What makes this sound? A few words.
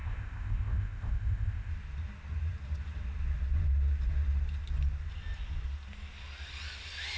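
RC car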